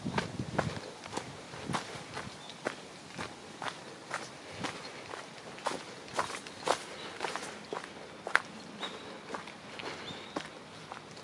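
Footsteps walking at a steady pace on a dirt path strewn with fallen autumn leaves, about two steps a second, each step a short crunch.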